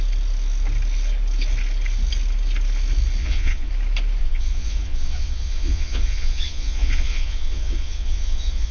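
Steady low rumble of a small fishing boat underway, the outboard motor running with wind on the microphone, with scattered faint knocks and splashes.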